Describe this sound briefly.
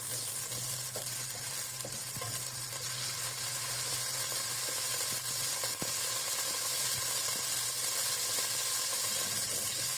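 Almonds and raisins frying in oil in an aluminium pot: a steady sizzle that grows gradually louder, with a wooden spoon stirring and scraping against the pot.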